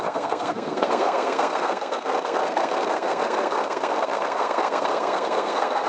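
Rotax 912 four-cylinder boxer aircraft engine just after starting, running steadily with its throttle cracked slightly open, propeller spinning.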